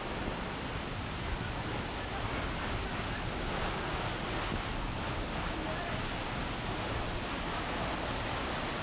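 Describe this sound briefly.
Waterfall rushing: a steady, even noise without a break.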